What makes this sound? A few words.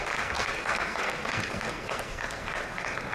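applause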